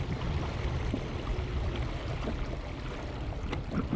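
Water washing along the hull of a moving fishing kayak over a steady low rumble. A few sharp knocks come close together near the end.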